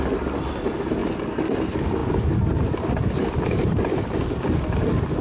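Wheelchair wheels rattling over cobblestone paving, a continuous jittery clatter, with one sharper knock a little over a second in.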